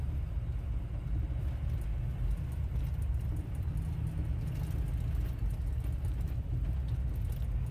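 Inside a vehicle's cabin while driving on a gravel road: a steady low rumble of engine and tyre noise, with a few faint clicks.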